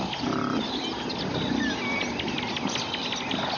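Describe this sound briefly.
African buffalo grunting and bellowing in a herd.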